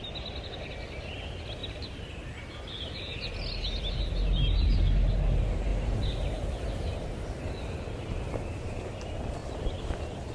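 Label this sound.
bird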